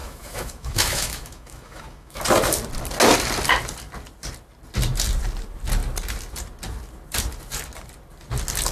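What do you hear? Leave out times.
Plastic and foil wrappers crinkling and tearing in several separate bursts.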